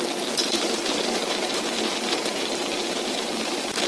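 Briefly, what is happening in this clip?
Water at a rolling boil in a wide metal pot, bubbling over a steady hum.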